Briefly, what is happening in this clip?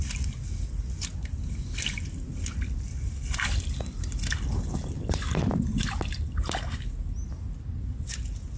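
Scissors snipping through the stems of a flowering rush (Butomus umbellatus) at their base, cutting the plant back to just above the rhizome: a run of irregular sharp clicks and crunches. Water drips and sloshes around the plant.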